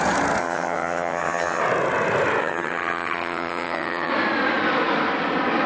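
Formation of three Mitsubishi F-2 fighter jets passing overhead: steady jet engine noise with a high whine that slides down in pitch about halfway through as they go by.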